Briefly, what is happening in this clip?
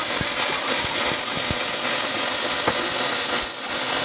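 MIG welding arc on steel plate.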